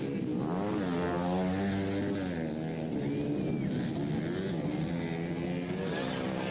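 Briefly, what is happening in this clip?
Motocross dirt-bike engines revving hard, their pitch climbing and falling as the riders open and close the throttle.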